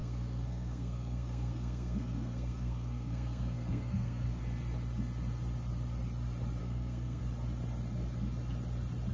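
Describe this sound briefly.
A steady low mechanical hum, like a motor running.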